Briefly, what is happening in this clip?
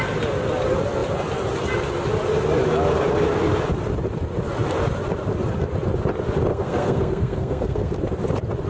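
Taxi driving through city streets, heard from inside the cab with a side window open: steady engine, road and wind noise, with some voices.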